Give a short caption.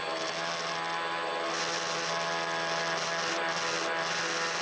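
Tricopter's electric motors and propellers whirring in flight, a steady whine of many tones.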